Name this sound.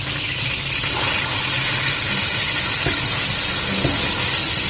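frying oil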